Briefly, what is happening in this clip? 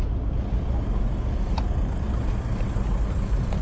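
A motor vehicle engine running steadily, a continuous low rumble with a few faint ticks over it.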